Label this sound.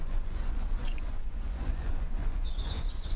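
rumble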